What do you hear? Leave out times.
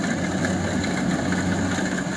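Kubota DC-70 rice combine harvester's diesel engine running steadily under load while cutting and threshing rice, a low pulsing hum.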